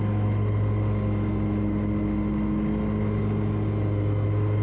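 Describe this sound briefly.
Commercial lawn mower's engine running at a steady speed while cutting grass, its pitch holding even throughout.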